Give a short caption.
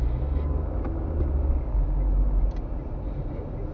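Car interior noise picked up by a dashcam while driving in traffic: a continuous low engine and road rumble, rising in pitch a few times as the car pulls away and accelerates.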